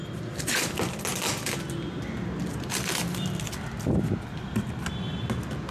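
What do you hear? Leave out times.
A taped cardboard box being opened by hand: packing tape and plastic wrap peeled and crinkled, and cardboard scraped, in a string of sharp crackles and scrapes.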